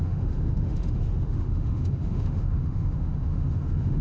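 Truck cab interior while driving: a steady low rumble of engine and road noise, with light clicks and rattles over it.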